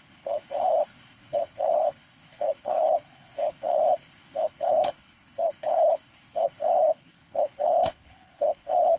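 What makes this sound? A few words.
dove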